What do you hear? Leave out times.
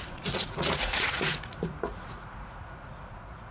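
Brown kraft masking paper rubbed and rustled by hand on a worktable, with a tape roll pressed across it, in several spells of scraping paper noise.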